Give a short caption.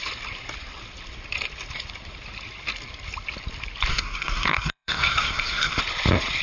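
Choppy open water sloshing and splashing around a surfboard and a camera at water level.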